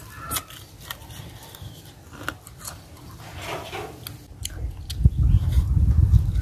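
Close-up crunching and chewing of crispy fried fish coated in tapioca starch, with many short crisp cracks as it is bitten and chewed. A loud, low rumble takes over about five seconds in.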